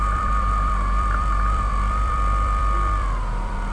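Lifelong 25-watt handheld electric body massager running at full speed with a steady whine. A little over three seconds in, the pitch slides down and the sound gets quieter as its speed is turned down.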